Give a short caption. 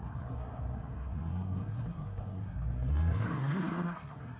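Sports car engine revving hard.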